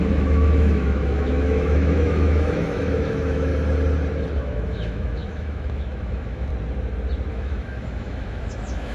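Low engine rumble of a road vehicle with a steady hum, fading about halfway through and leaving a quieter outdoor background with a few faint high ticks.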